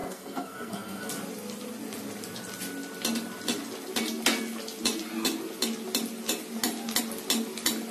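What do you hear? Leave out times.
Rice batter pitha frying in hot oil in a metal kadai, with a steady sizzle.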